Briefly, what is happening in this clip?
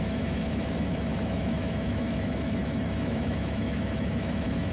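Steady helicopter engine and rotor noise, loud and unchanging, with a constant whine over a low drone.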